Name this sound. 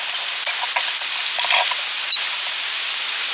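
osprey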